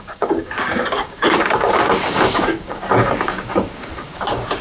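Irregular rustling and light scraping as a wiring harness is pulled and fed behind a pickup truck's grille, the wire rubbing against plastic trim and metal, with a few small clicks.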